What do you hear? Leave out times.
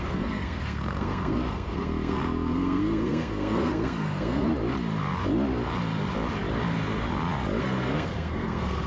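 Motocross dirt bike engine racing on a dirt track, heard from on board: its note climbs and falls over and over with throttle and gear changes through the turns and jumps.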